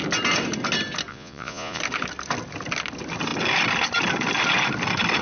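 Boat's anchor chain rattling and clanking over the bow roller as the anchor is worked at the bow, a quick run of metallic clicks, with an engine running steadily underneath.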